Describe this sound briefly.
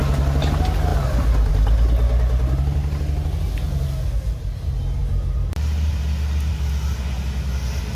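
Off-road vehicle's engine running steadily at low revs while it is manoeuvred.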